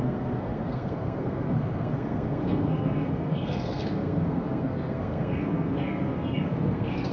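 Outdoor ambience: a steady low background rumble with small birds chirping in short bursts, a cluster about two and a half to three and a half seconds in and another near the end.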